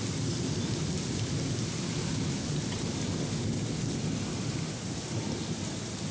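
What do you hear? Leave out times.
Thunder rumbling almost continuously over torrential rain.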